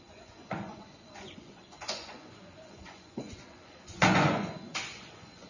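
Sheet-metal tablet charging cart being turned on its casters: a string of knocks and rattles from its metal body and hinged doors. The loudest is a heavier clunk about four seconds in.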